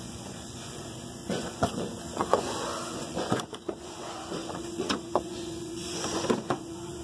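2013 Toyota Corolla's plastic engine cover being pulled up off its mounts: a scattered series of hard plastic clicks and knocks as it pops free and is handled.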